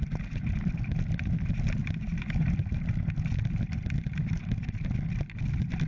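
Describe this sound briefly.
Mountain bike descending a rough, stony track: tyres rattling and rumbling over loose rock, with a heavy, steady rumble of wind buffeting the action-camera microphone.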